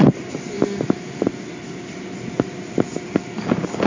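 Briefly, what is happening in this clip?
Automatic tunnel car wash running, its cloth curtain strips sweeping over a car with a steady machinery hum.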